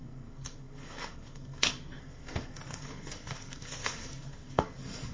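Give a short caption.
Hands opening a box of hockey card packs: cardboard and pack wrappers tearing and crinkling, with scattered clicks and rustles of handling.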